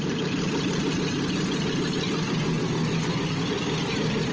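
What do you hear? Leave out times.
Mercedes M123 straight-six petrol engine running at a steady idle.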